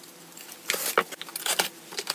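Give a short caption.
Parcel unboxing: cardboard box flaps handled, plastic and bubble-wrap packaging crinkling, and packing tape slit with a box cutter. It comes in irregular bursts of rustling and sharp clicks.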